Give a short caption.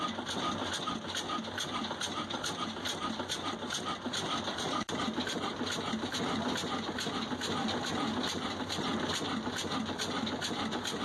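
Old Ruston Hornsby stationary diesel engine running steadily while driving a chakki flour mill.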